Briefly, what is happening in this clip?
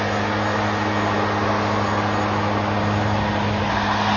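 Steady low motor hum, an engine running evenly at a constant speed, with a steady hiss over it.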